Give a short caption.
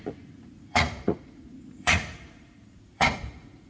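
Hammer striking a long steel wrench fitted on one of the big bolts of a Ford 555 backhoe's heavy cast oil pan, driving it to break the bolt loose.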